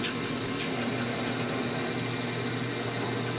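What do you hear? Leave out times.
Drill press motor running steadily at about 450 RPM while a hollow-chisel mortising bit is fed down into wood again and again, with occasional scraping knocks from the chisel cutting. The chisel has been waxed with beeswax and is cutting freely, no longer sticking.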